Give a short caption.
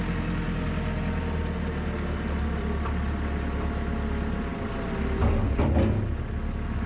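JCB telehandler's diesel engine running.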